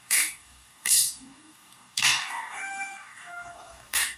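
Sharp single pops about once a second as cooked sea snails are sucked out of their shells. A rooster crows about two seconds in, one long call that drops in pitch at its end.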